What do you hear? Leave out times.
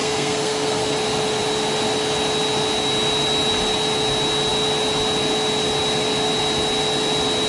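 Canister vacuum cleaner running steadily with a constant motor whine.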